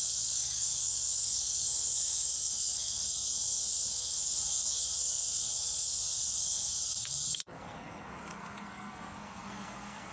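A steady, high insect chorus outdoors. Near the end, after a couple of sharp clicks, it cuts off abruptly and gives way to a quieter, low steady hum.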